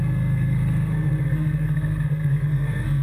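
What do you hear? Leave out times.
An 1100 cc V-twin engine swapped into a stripped race car.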